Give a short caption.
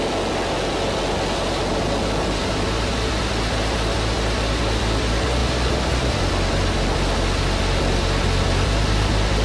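Steady, loud rush of wind buffeting a camera microphone in skydiving freefall.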